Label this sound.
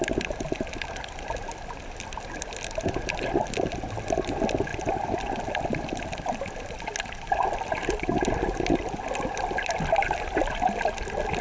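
water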